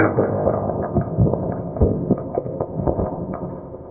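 Light handling noise of a hand among small plastic toy play-set pieces: a low rustle with a few scattered clicks and taps, fading out near the end.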